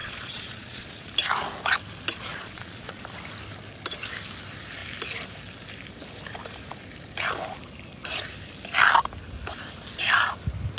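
Food sizzling in a cooking pan while being stirred, with irregular scrapes and knocks of the utensil against the pan.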